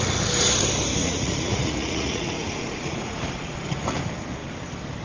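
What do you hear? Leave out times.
Street traffic.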